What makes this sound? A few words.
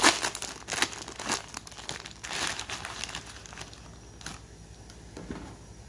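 plastic wrapper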